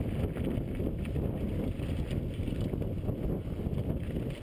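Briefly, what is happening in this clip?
Wind rumbling on the microphone with the constant rattle and knocking of a mountain bike riding fast down a rough dirt singletrack.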